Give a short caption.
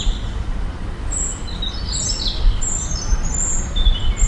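Several songbirds singing: one bird repeats a high thin note over and over, while others add short chirping phrases. Under them is a steady low rumble, with a few brief low thumps.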